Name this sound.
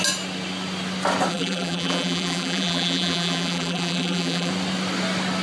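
spatula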